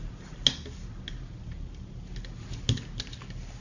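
Light, irregular clicks and taps of a hook and rubber bands against the plastic pegs of a rubber-band loom as bands are looped forward, with two sharper clicks, one about two-thirds of a second in and one about three seconds in.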